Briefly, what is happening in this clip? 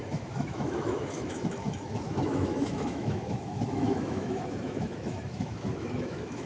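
Electric suburban multiple-unit passenger train passing close by, its wheels clattering rhythmically over the rail joints.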